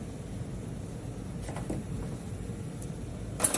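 Steady low background hum, with a faint knock about one and a half seconds in and a short, sharp clatter near the end.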